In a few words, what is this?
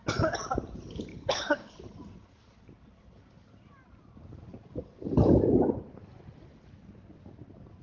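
voices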